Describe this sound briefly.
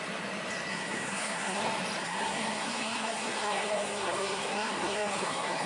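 Translohr rubber-tyred tram running, with steady rolling noise.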